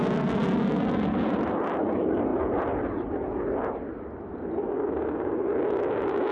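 Jet noise from a Polish Air Force F-16C's Pratt & Whitney F100 turbofan as the fighter passes overhead in a display, with a sweeping, phasing quality as it moves. The noise dips and dulls about three and a half to four and a half seconds in, then builds back up.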